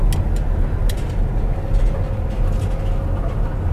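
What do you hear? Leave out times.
Steady low road rumble of a car driving on a gravel road, heard from inside the cabin, with scattered sharp clicks and a faint steady whine.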